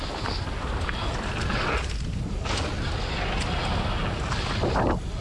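Wind rushing hard over the camera microphone on a mountain bike riding fast down a dirt trail, over the steady rumble of the tyres on the ground.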